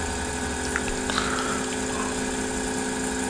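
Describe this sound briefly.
Steady low electrical hum with faint background noise, with a few faint ticks along the way.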